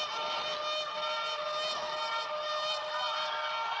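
Several car horns blaring together as steady, held tones of different pitches over a loud, continuous street din.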